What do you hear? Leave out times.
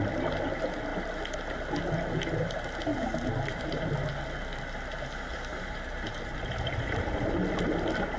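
Underwater ambience picked up through a camera housing on a coral reef: a steady muffled wash with a low rumble that swells and fades, and many faint scattered clicks.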